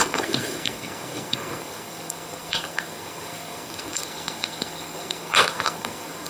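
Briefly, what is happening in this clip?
Small plastic building-block figure being handled and moved on a wooden table: scattered light clicks, taps and scrapes.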